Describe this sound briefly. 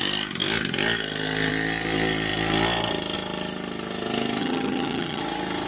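Small two-stroke engine of a kids' mini dirt bike running and revving unevenly, its pitch rising and falling.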